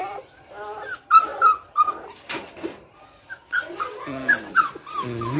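Golden retriever puppy whimpering and yipping: a wavering whine at the start, then a string of short, high yelps, with more of them about three and a half to five seconds in.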